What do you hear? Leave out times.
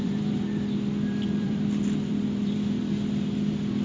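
A steady low hum of a running motor, one even pitch that does not change.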